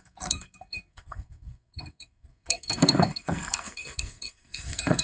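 Paintbrushes knocking and clinking against a glass jar of rinse water as they are dipped and swirled. The clinks come repeatedly, densest from about two and a half seconds in.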